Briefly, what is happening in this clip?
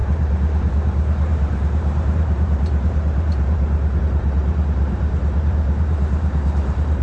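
1963 Chevrolet Impala SS's engine heard from inside the cabin while driving: a steady, low, pulsing drone.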